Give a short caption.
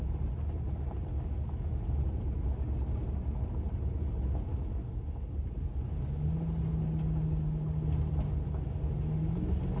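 Pickup truck driving on a gravel road, heard from inside the cab: steady low tyre and road rumble under the exhaust of a Black Widow Venom 250 muffler. The engine note rises and settles back a few times as the throttle changes.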